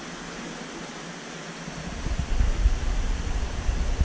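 Steady hiss of aquarium water circulation, a PVC return pipe jetting bubbly water into the tank. About halfway through, an irregular low rumble comes in and grows louder, like handling or wind noise on the microphone.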